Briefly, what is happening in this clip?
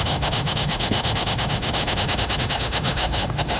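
Felt-tip marker nib rubbing on paper in quick back-and-forth strokes, a faint, steady scratching as a section of a colouring page is filled in.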